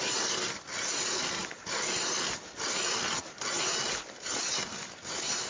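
Hand ice auger boring a hole: a rhythmic scraping rasp, about one stroke a second, with a short dip between turns.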